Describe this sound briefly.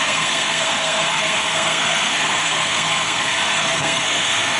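Band sawmill headrig sawing dry bengkirai (yellow balau) hardwood into a beam: a steady, continuous rasp and whine of the blade in the timber.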